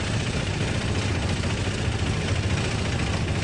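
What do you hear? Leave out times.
Engine of a passenger auto running steadily while driving, heard from inside the open cab.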